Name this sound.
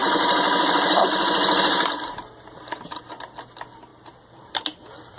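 sewing machine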